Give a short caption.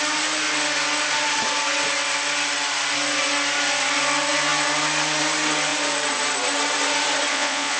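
Homemade RC tricopter in a caged carbon-fibre sphere hovering, its three electric motors and propellers buzzing steadily with the pitch wavering a little.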